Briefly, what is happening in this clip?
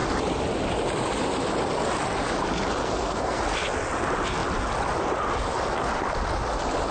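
Surf washing against jetty rocks, with wind buffeting the microphone.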